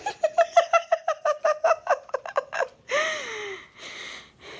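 A person laughing hard: a rising whoop, then a quick run of ha-ha-ha pulses, a falling sigh and two breaths near the end.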